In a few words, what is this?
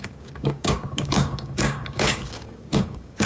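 slime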